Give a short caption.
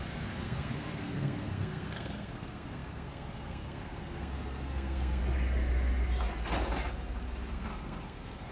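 Steady street traffic, mostly motor scooters and cars passing.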